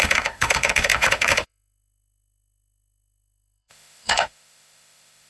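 Rapid computer-keyboard typing clicks for about a second and a half, then a quick double mouse click about four seconds in.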